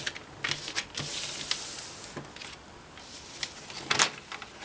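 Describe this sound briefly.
A large sheet of creased origami paper being handled, unfolded and refolded: irregular rustling and crinkling with sharp crackles and clicks along the creases.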